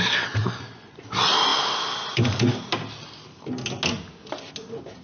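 Light clicks and knocks from a metal-framed ceiling access hatch door being handled and pushed into its frame, with a long breath, a sigh, about a second in.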